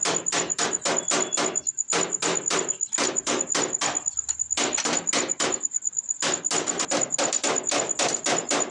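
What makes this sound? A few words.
ratchet wrench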